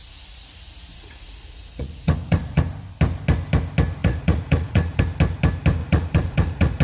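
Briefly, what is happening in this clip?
A hammer striking a steel truck door hinge clamped in a bench vise.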